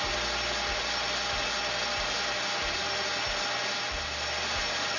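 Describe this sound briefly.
Metal lathe running and turning a steel workpiece supported by a live center, a steady machine sound with several held tones.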